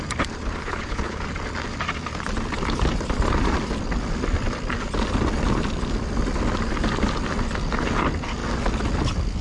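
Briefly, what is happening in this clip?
A full-suspension mountain bike (2021 Giant Reign) descending a dirt and rock trail: a steady rush of wind on a chest-mounted GoPro's microphone, mixed with tyre noise and the bike rattling and clicking over rocks.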